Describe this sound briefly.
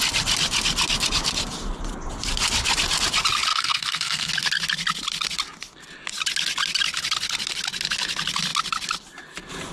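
Hand-drill friction fire set: a wooden spindle spun back and forth between the palms in a burnt-in fireboard notch, making a fast, dense wood-on-wood rubbing.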